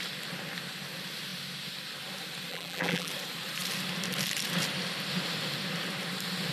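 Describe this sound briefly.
Snowboard sliding through snow.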